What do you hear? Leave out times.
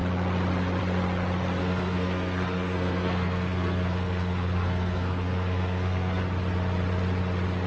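Ultralight aircraft's engine and propeller running steadily in flight, a low, even note under a rushing of air.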